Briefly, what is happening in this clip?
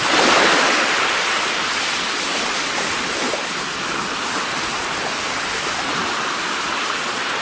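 Ocean surf: waves washing in and breaking.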